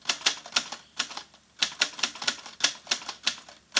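Rapid irregular clicks like typewriter keystrokes, about three or four a second with short gaps.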